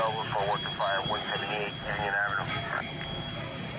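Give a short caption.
Fire apparatus engines running steadily, with a constant high-pitched whine throughout.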